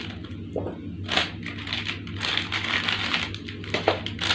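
Plastic snack packet being opened and handled by hand: irregular crinkling with scattered small clicks.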